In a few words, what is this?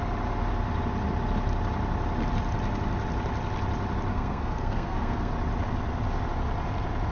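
road roller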